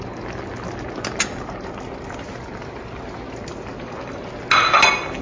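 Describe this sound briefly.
A pot of garden egg stew simmering, with a steady soft bubbling.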